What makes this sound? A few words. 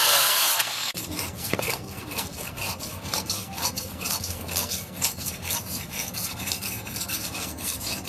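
knife sharpening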